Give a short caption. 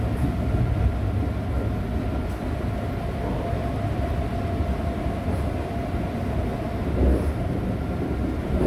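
Interior running noise of a retrofitted resistor-controlled Line 1 electric train under way, heard inside the passenger car with its windows open: a steady rumble of wheels on rail under a constant hum.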